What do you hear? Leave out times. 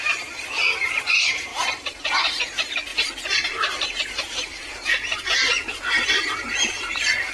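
Heron nestling giving faint, rapid clicking begging chatter in repeated bursts.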